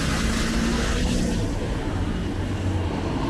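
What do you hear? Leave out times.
Road traffic on a town street.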